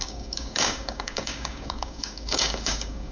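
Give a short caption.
Irregular small clicks and taps of fingers and a small tool working at the battery and speaker-cable connectors inside an opened Lenovo ThinkPad X1 Carbon Gen 4, as the connectors are being unplugged.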